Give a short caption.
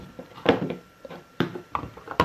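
Hands handling wiring and plastic parts on a wooden workbench: a string of irregular light knocks and clicks with rustling as a plastic double socket and a panel meter are moved and set down.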